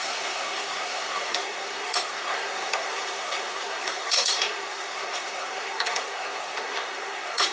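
Metal parts of an air compressor being handled and refitted by hand: a scatter of sharp metallic clicks and clinks, the loudest a quick cluster about halfway through and another near the end, over a steady hum.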